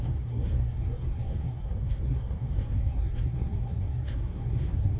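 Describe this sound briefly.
Outdoor ambience: a steady high insect buzz over a loud low rumble, with a few short sharp clicks scattered through.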